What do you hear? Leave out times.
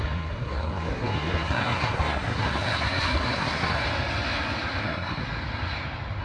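Airbus A320-family twin-jet airliner on its takeoff roll. The engines' whine rises as they spool up to takeoff thrust.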